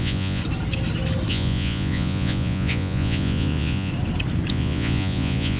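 Eating sounds: roasted duck being chewed and pulled apart by hand, making irregular sharp clicks and smacks over a steady low rumble.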